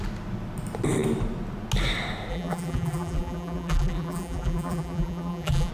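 Computer mouse clicks and keyboard key presses, several separate clicks about a second apart, from selecting vertices and pressing the join key.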